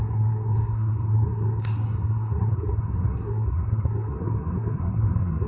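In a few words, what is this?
drone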